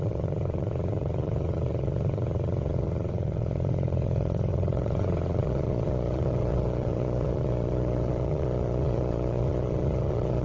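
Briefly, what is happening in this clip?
Small motorboat's engine running steadily at cruising speed, with water rushing past the hull.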